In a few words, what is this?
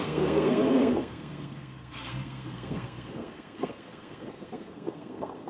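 car engine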